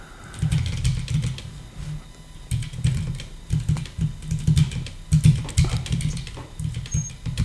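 Typing on a computer keyboard: faint, irregular key presses, with a short pause about two seconds in.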